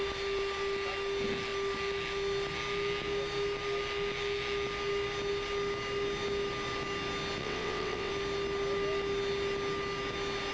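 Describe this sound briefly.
Steady flight-deck noise of a Boeing jetliner on short final and landing: an even rush of air and engine noise under a constant hum, typical of the aircraft's 400 Hz electrical system.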